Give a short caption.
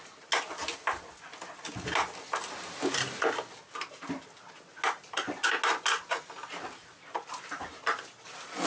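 Scattered clicks, taps and clinks of hand tools on screws and fittings as a panel is unscrewed, some coming in quick clusters, with quiet handling noises between them.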